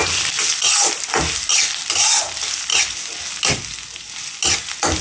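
Spatula stirring red lentils (masoor dal) as they dry-fry in a little oil in a karai: irregular scraping strokes against the pan, about two a second, over a light sizzle.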